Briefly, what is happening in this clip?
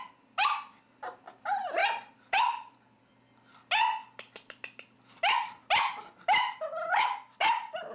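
English Toy Spaniel puppy barking in a long string of short barks while stuck on a chair.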